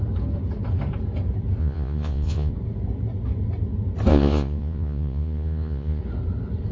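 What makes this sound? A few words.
mechanic's work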